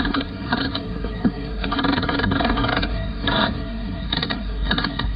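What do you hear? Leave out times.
Irregular bursts of rapid clicking over a steady hum.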